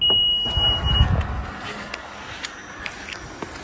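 Power tailgate of a 2017 Honda Pilot set closing by its close button: a single steady high warning beep about a second long, over the low hum of the tailgate motor that fades out after under two seconds.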